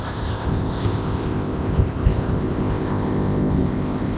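Ocean surf breaking on a sandy beach and washing up the shore as a set of waves comes in, building louder over the first couple of seconds.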